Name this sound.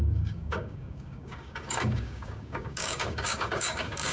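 ratchet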